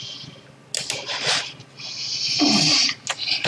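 Computer keyboard keys clicking a few separate times as a word is typed, about a second in and again near the end. Between them come two breathy hisses close to the microphone.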